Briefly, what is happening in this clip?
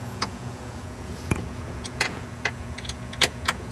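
Scattered light metallic clicks and taps, irregularly spaced, from bolts and steel brackets being fitted by hand where the drawer module bolts to its mounting feet, over a low steady hum.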